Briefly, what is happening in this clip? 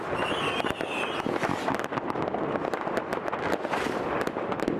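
Citywide New Year's fireworks: a dense, continuous din of many rockets and firecrackers going off at once, crackling with sharper single bangs throughout.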